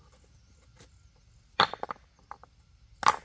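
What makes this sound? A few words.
knocks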